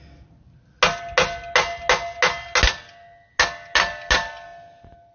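Hammer tapping a new rear hub bearing assembly into a Toyota Camry's drum-brake backing plate. There are about ten sharp metallic strikes, each ringing briefly: seven in a quick even run with the heaviest at the end, then after a short pause three more.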